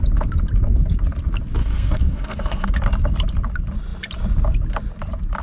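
Water sloshing and splashing in a plastic bucket of live prawns, with many quick sharp clicks over a heavy low rumble.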